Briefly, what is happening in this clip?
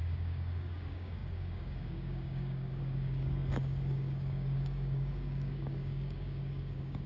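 Steady low engine hum.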